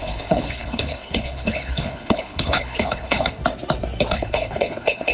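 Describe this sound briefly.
Salmon patty mixture being stirred and scraped in a plastic mixing bowl.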